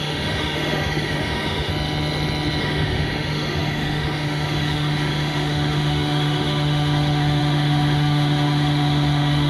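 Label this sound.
outboard motor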